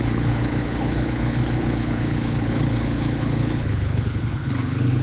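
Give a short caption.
ATV (quad bike) engine running while riding, its note changing a few times as the throttle varies, over a steady rush of wind and road noise.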